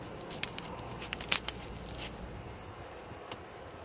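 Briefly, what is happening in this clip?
A steady high trill of night insects, with scattered knife clicks and taps on a cutting board as a blackfin tuna is filleted.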